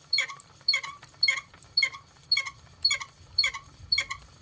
Windermere, Cumbria, UK - Diana's squeaky wheel
This is the sound of Diana spinning Herdwick fleece on her squeaky old wheel, in front of the fire.